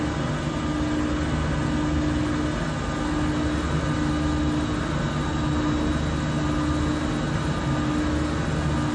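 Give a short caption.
Haas CNC mill's 7/16-inch four-flute carbide roughing end mill cutting aluminum under flood coolant, circular interpolation opening up a hole. The cutting and coolant spray make a steady noise.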